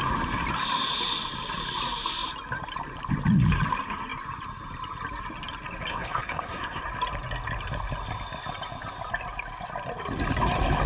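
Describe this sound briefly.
Underwater scuba breathing on open-circuit bailout.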